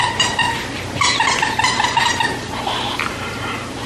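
Squeaker in a plush cupcake dog toy squeezed repeatedly: a short run of squeaks, then a longer run of quick, even-pitched squeaks about a second in.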